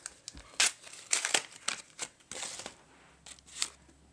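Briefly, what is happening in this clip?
A Teamcoach trading-card pack's wrapper being crinkled and torn open by hand.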